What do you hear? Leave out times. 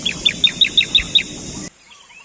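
Birdsong over a steady high hiss.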